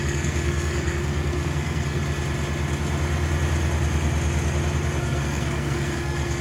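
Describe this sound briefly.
John Deere 755 compact tractor's three-cylinder diesel engine running steadily under load while it drives a rear-mounted finish mower through tall grass. The sound swells and eases slightly as the tractor moves.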